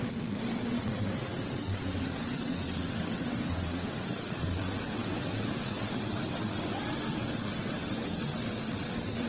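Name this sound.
ambience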